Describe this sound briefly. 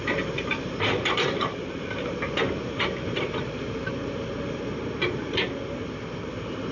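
Kobelco SK200-8 excavator's diesel engine running steadily under hydraulic load while the bucket digs into soil.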